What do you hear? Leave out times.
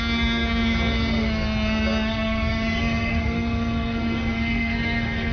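Small two-stroke engine of an FSR radio-controlled racing boat running at full throttle, a steady high-pitched whine.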